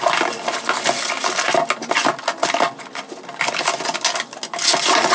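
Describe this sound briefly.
Cardboard box being opened by hand: a box cutter running along the packing tape and the cardboard flaps scraped and pulled open, a string of irregular scrapes, rustles and sharp clicks.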